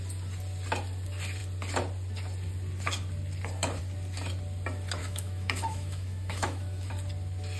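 Wooden spoon stirring and scraping a thick chana dal and jaggery filling in an iron kadhai: repeated scrapes, roughly one or two a second, over a steady low hum.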